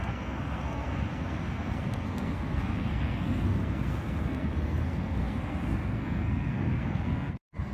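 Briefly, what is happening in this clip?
Steady outdoor background rumble.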